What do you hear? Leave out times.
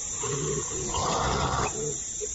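Trapped wild hogs grunting.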